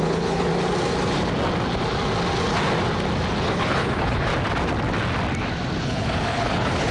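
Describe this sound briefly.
Go-kart engine running loud under throttle, heard from the driver's seat over wind rushing on the microphone.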